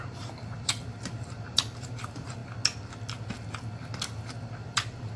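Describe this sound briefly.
A person chewing food with lip smacks.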